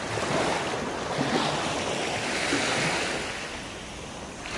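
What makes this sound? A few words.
waves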